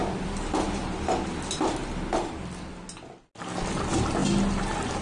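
A metal spoon stirring thick chicken gravy in a kadai, knocking against the pan about every half second. After a sudden break, the gravy bubbles as it boils.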